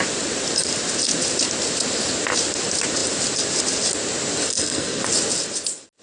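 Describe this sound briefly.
Green chilies and seasoning crushed and ground with a hand-held stone on a flat river rock: wet squishing and scraping with scattered small clicks of stone on stone, over a steady rush of flowing river water.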